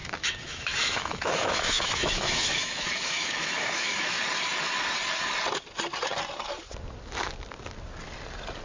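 Hand ice auger cutting into river ice: a steady crunching scrape for about four seconds that stops abruptly about five seconds in. Before it, crunching steps and knocks on the ice; after it, a few light knocks, one sharp near the end.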